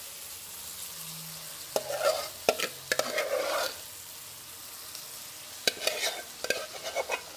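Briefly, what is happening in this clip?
Oil sizzling in a frying pan under a freshly added heap of mashed brinjal bajji, with fried onions, garlic, dried chilies and curry leaves. A spatula scrapes and taps against the pan in several short bursts.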